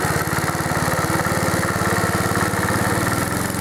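Clinton engine of a 1952 AirCaps Sit'n Cut riding lawnmower running steadily, with a rapid, even firing beat.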